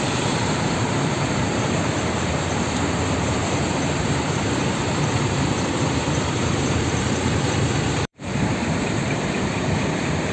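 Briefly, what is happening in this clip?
Steady rumble of large coach buses' diesel engines idling.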